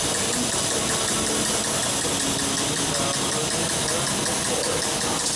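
Insects chirping in a steady rhythm of about three to four chirps a second, turning into a faster, denser pulsing near the end.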